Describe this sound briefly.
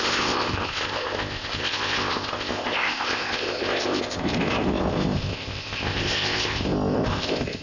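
Mountain bike descending a fast dirt trail: wind buffeting the camera microphone, tyres rolling over dirt and dry leaves, and frequent knocks and rattles from the bike over bumps.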